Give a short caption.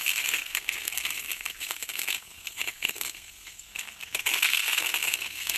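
Plastic Maggi instant-noodle wrapper crinkling and rustling as it is handled and squeezed.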